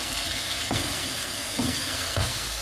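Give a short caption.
Egg sauce frying in groundnut oil in a pot: a steady sizzle, with a few sharp clicks scattered through it.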